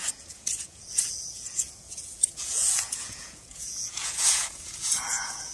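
Paracord being pulled through the hands and wrapped around two sticks to lash them together: a string of short swishes of cord sliding over wood, with a few small clicks.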